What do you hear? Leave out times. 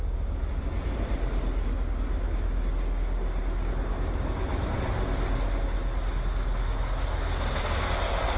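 Twin Caterpillar marine diesel engines running steadily at a high idle of about 1,000 rpm, with a low, dull note.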